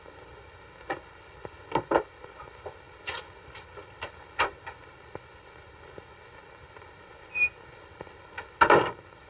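Steady low hiss and hum with faint steady tones, broken by scattered, irregular clicks and soft knocks.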